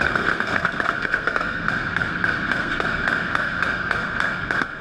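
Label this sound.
gunfire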